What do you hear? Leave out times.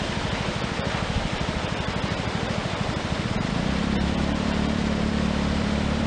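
Steady rushing outdoor noise.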